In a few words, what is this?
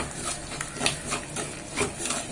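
stirring spatula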